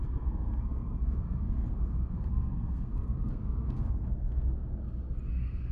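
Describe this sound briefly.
Outdoor city ambience: a steady low rumble of distant traffic.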